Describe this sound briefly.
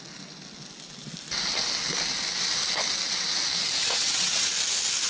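Mushrooms frying in vegetable oil in a skillet over a campfire: a hissing sizzle with a few sharp pops.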